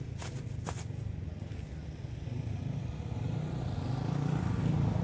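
A motor vehicle's engine rumbling past, growing louder through the second half. A couple of sharp crackles near the start as a thin plastic bag is shaken open.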